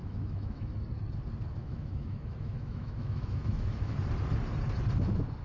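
A motor vehicle passing close by, getting louder over the last couple of seconds and peaking just before the end, over a steady low rumble.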